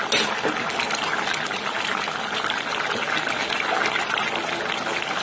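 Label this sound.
simmering curry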